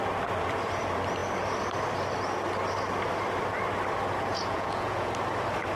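Steady outdoor street ambience, a constant rumble of distant traffic, with a few short sharp clicks, the loudest about one and a half seconds in, and faint high chirps.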